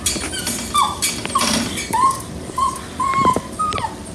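A Chihuahua whining in short, high whines, about half a dozen, asking to be let into the next room. Two sharp clicks come near the end.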